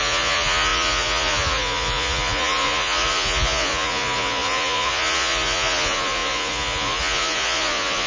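Dolmar electric chainsaw running and cutting wood, its motor whine sagging and recovering again and again as the cut loads it, then stopping at the end.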